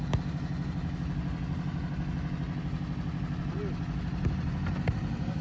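A steady low drone with a fast, even pulse, like an idling engine, runs throughout. Over it come three sharp knocks of a football being kicked: one about half a second in and two close together near the end.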